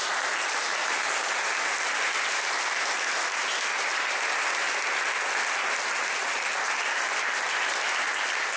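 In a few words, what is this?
applause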